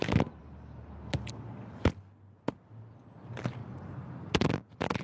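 A hoverboard rider falling off: a string of sharp knocks and clatters, about six in all, as the board and rider hit the ground.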